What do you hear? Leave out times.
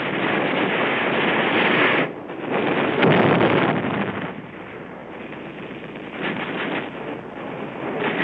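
Gunfire on a battle soundtrack: scattered shots over a constant harsh din.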